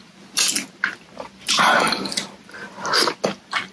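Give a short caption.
Close-up eating sounds of a person eating spicy papaya salad with rice vermicelli by hand: irregular wet chewing and sharp mouth clicks.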